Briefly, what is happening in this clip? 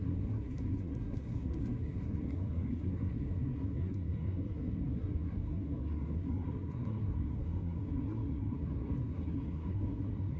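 Airliner jet engines heard from inside the cabin, running steadily at low power while the aircraft taxis: an even low rumble with a thin steady whine above it.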